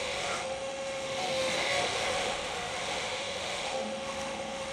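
A drill spinning a metal part against a running grindstone: a steady motor hum under a grinding hiss. The hum shifts about a second in and again near the end.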